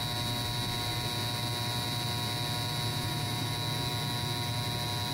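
Steady electrical mains hum with faint high steady tones above it: room tone.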